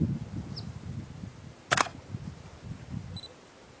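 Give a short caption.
Male greater sage-grouse courtship display: low rustling with two sharp pops.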